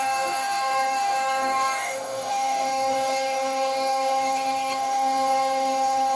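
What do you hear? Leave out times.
CNC router spindle running with an end mill milling aluminium: a steady high whine with the rasping noise of the cut over it. The sound shifts abruptly several times as the cut changes.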